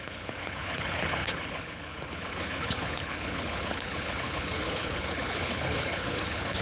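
An engine running steadily at idle, a low even hum, with a few sharp clicks and knocks scattered through.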